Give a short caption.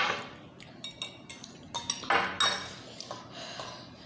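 Metal forks clinking and scraping against glass bowls, in scattered sharp clinks.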